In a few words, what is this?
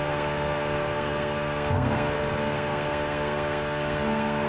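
hum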